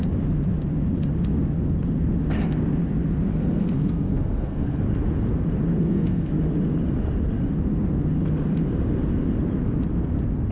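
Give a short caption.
Wind buffeting the microphone of a camera moving quickly downhill, over a steady low rumble from tyres on a rough track.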